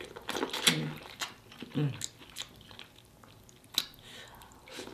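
Close-miked mouth sounds of a person eating a sauce-covered seafood boil by hand: wet smacking, sucking and chewing. Short hums come about one and two seconds in.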